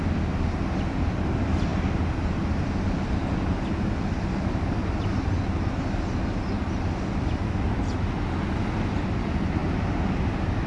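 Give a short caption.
Large container ship passing, her engines heard as a steady low rumble under a haze of open-air noise.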